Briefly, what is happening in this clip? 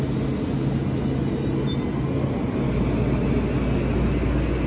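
Metro-North M8 electric multiple unit pulling slowly out of the platform, with a steady rumble of wheels and equipment.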